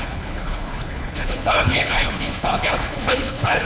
anti–nuclear power, Sony PCM D50 + Soundman OKM II